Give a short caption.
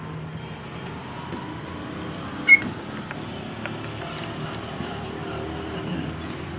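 Steady background hum and noise.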